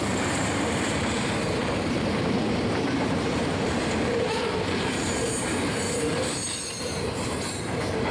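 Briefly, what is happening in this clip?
Double-stack intermodal container well cars of a Union Pacific freight train rolling past close by: a steady, loud rumble of steel wheels on rail, with high-pitched wheel squeal coming and going.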